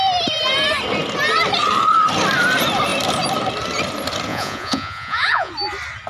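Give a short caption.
Several children shouting, squealing and chattering excitedly while they play on slides.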